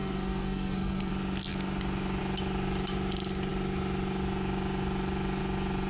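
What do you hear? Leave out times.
Snap-on torque wrench tightening the rocker box bolts of a Harley Twin Cam engine to 20 foot-pounds.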